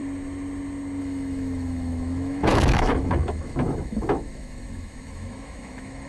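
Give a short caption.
A car's engine hums steadily, rising slightly in pitch.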